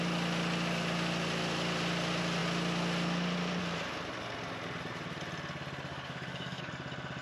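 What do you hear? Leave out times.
Gas engine of a Woodland Mills HM126 portable band sawmill running under load while the band blade cuts through a spruce log.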